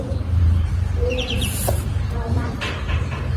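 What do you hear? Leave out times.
Ducklings peeping.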